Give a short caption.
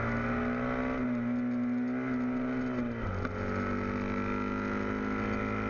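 Vintage heavyweight production racing motorcycle's engine at racing speed, heard from on board.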